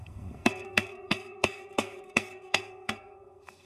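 A padded hatchet head tapping a new ISIS crank onto a unicycle's splined hub axle: eight sharp taps, about three a second, with a ringing tone that carries on after them. The taps seat the greased crank onto the axle.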